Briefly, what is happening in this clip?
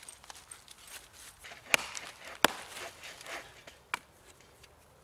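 Axe chopping into a rotted log: about eight sharp strikes at uneven intervals.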